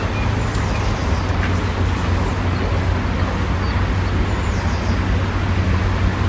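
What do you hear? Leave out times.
Steady low hum under quiet background noise.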